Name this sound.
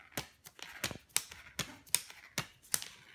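clicks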